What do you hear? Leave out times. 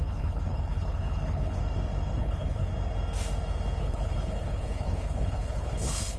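Train rolling by close at hand: a steady, heavy rumble of wheels on rail, with a few brief high-pitched bursts.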